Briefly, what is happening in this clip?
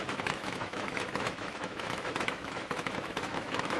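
Rain pattering steadily on a corrugated plastic roof: a dense, even crackle of many small taps.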